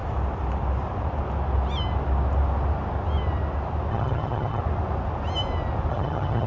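Siamese lilac-point kitten giving three short, high-pitched meows, with the second one fainter.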